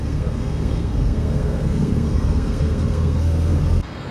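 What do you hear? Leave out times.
Low, steady engine and road rumble heard from inside a Tata Nano's cabin while it is driven, growing slowly louder.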